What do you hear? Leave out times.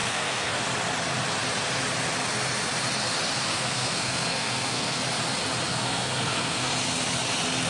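Twin-engine turboprop airliner's engines and propellers running loudly at high power on the runway, a steady roar with a faint high whine.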